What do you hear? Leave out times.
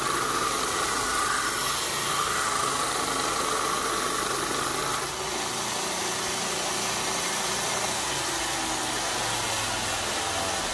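Allwin belt grinder running with a steel knife blade, cut from a bearing race, pressed against its abrasive belt.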